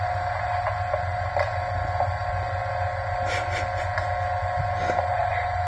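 Steady electrical hum with a thin, constant high tone and hiss, with a few faint clicks. This is the noise floor of an old VHS tape playing through a television, with no programme sound audible.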